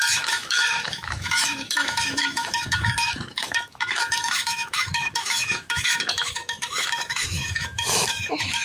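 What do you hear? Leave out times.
Metal spoon stirring lemon water in a small stainless steel pot: rapid, repeated clinks and scrapes against the steel sides, with the pot ringing after them.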